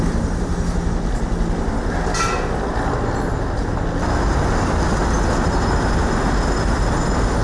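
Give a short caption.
Emergency vehicle sirens over the low rumble of vehicle engines.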